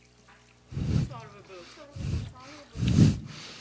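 Water from a plastic pitcher splashing into a plastic foot-bath basin in three short pours about a second apart, topping up a hot foot bath. Faint speech comes between the pours.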